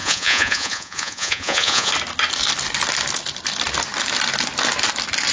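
Baking paper crinkling and rustling in quick, irregular crackles as it is folded and crimped shut by hand around food on a metal oven tray.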